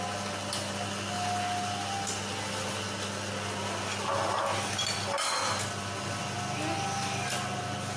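Small clicks and knocks of food and dishes being handled at a table, with a louder short rustling burst about five seconds in, over a steady low hum.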